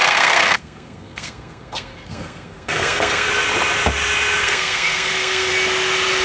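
A Bosch cordless impact driver runs in a loud burst that cuts off just under half a second in, followed by a few light clicks. About two and a half seconds in, a shop vacuum starts and runs steadily with a hum, sucking debris out of a wooden boat's bilge, with a single knock about three and a half seconds in.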